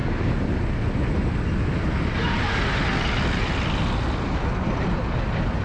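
Steady rush of wind and road noise from a moving vehicle, with a heavy low rumble of wind buffeting the microphone.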